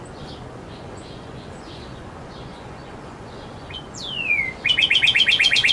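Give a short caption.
Male northern cardinal singing.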